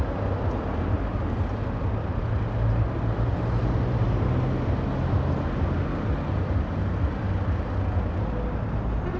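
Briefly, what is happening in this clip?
Heavy lorries' diesel engines running as they pull slowly past in a queue, a steady deep rumble.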